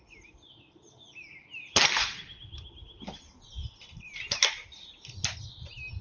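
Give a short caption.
BSA GRT Lightning XL SE gas-ram air rifle being fired several times, each shot a sharp crack.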